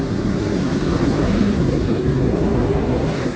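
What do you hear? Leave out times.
Heavy ocean surf breaking on the beach.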